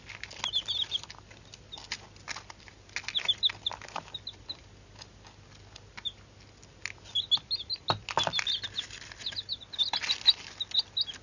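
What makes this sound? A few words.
chick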